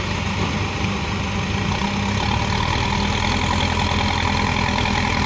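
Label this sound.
backhoe loader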